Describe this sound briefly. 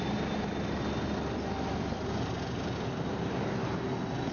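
English Electric CP 1400-class diesel locomotive pulling a passenger train away, its engine running steadily under load.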